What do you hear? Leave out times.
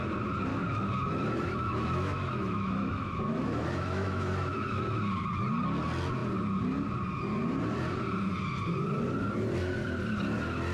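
V8 drift car being driven hard, its engine pitch rising and falling over and over as the throttle is worked.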